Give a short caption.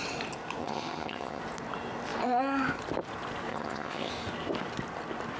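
People eating fried singaras (Bengali samosas) at a table: soft bites, chewing and small clicks of handling.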